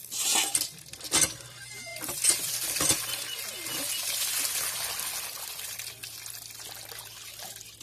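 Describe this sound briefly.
Water from a hand pump pouring and splashing into a stainless-steel bowl of cut fish pieces, with clinks and sloshing as a hand rubs the fish clean.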